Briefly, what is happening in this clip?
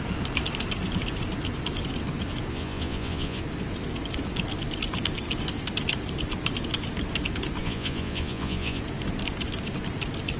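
Steady, fast typing on a mechanical keyboard with stock 68g Outemu Silent Forest tactile silent switches, on a deskmat: dense, soft, damped keystrokes without click. A steady low background hum sits underneath, from the raised microphone gain.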